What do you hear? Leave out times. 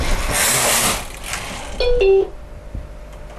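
Carriage of a single-bed domestic knitting machine being run across the needle bed to knit rows.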